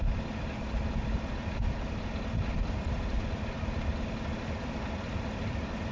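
Vehicle engine idling close by, a steady hum under uneven low rumbling, with a few dull thumps.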